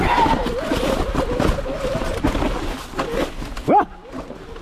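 Mountain bike clattering and knocking over a rock section, with a short loud yell from the rider just before the end.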